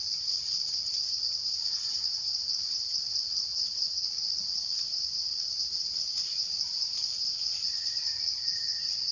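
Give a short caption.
Steady, loud, high-pitched drone of an insect chorus in the forest canopy, holding one even pitch without a break.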